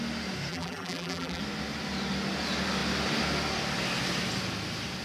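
Steady engine hum and noise of a passing road vehicle, growing louder in the middle and easing near the end.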